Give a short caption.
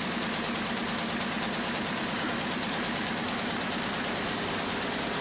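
Schiffli embroidery machine running steadily, its row of needles stitching in a fast, even mechanical clatter over a steady hum.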